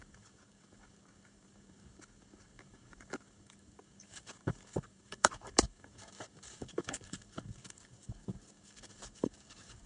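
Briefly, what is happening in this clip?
Handling noise of a small battery pack.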